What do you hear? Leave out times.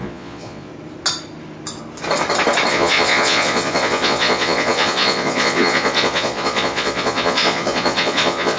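Garlic cloves rattling hard inside a glass mason jar that is being shaken vigorously to knock their skins loose.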